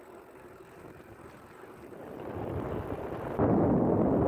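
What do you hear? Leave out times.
Wind rushing over the microphone of a camera carried on a moving bicycle.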